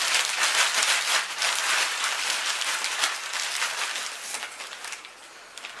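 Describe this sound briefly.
Scratchy rubbing and plastic crinkling as hands work along a painted wooden mast, with many short sharp clicks throughout.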